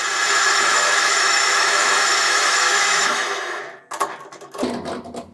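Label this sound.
lathe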